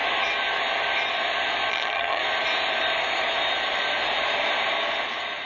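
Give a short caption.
Proto-Sound 3.0 onboard sound of MTH HO scale SD70M-2 model diesel locomotives, a steady rushing engine sound with faint steady whines, played through small speakers with little bass, over the models running on the track.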